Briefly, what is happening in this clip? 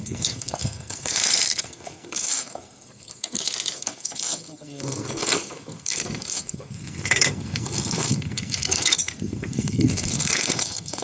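Heavy steel chain clinking and rattling as it is pulled and laid across a pile of cut sugar cane stalks, in irregular sharp metallic clinks, with the dry stalks rustling and knocking underneath.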